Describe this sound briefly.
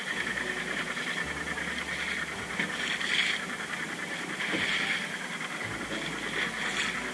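Rigid inflatable boat under way on choppy sea: water rushing and splashing past the hull, with wind buffeting the microphone in gusts.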